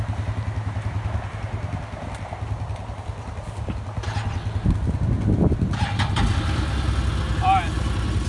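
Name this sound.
UTV engine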